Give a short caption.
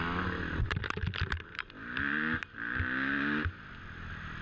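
KTM 250F dirt bike's single-cylinder four-stroke engine revving up and down again and again as it is ridden hard over rough ground, heard from a camera mounted on the bike. Knocks and clatter from the bike hitting bumps cut in throughout.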